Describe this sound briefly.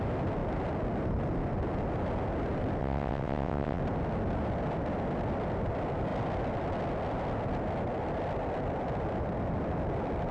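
Motorcycle riding along at a steady speed, its engine noise mixed with wind rushing over the microphone. The sound is loud and steady, with no change in pace.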